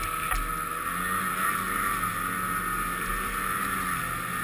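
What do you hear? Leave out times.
Snowmobile engine running steadily while riding, its note rising and falling a little.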